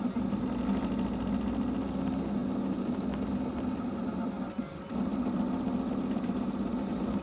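3D printer running as it prints, a steady motor hum with a short break about four and a half seconds in and a sharp click near the end.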